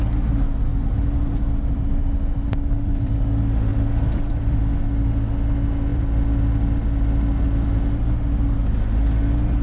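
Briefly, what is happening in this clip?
Bobcat E42 mini excavator's diesel engine running steadily at a constant throttle.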